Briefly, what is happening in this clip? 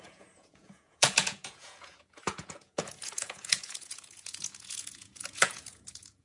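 Packaging being handled: crinkling and rustling, with irregular sharp clicks and knocks.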